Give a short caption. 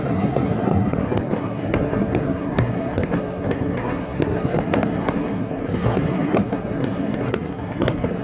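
Many fireworks and firecrackers going off across a city at once: a dense rumble and crackle with frequent sharp bangs.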